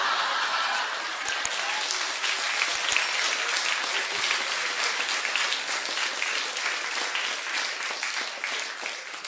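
Audience applauding in a comedy club after a punchline, a dense patter of claps that starts at once and fades near the end.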